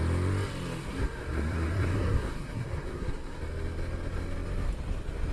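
Motorcycle engine accelerating under the rider: the pitch rises, drops back about half a second in at a gear change, rises again, then runs steadier at speed.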